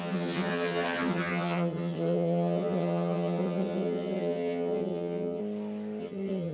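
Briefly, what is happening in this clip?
Rally cars racing past on a gravel stage, engines revving hard with the pitch swooping through gear changes.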